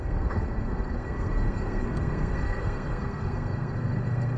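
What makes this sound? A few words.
washing machine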